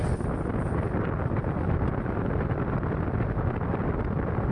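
Passenger train running at speed: a steady loud rush of wheel and rail rumble with wind buffeting the microphone at the open door, and a high wind hiss that fades about a second in.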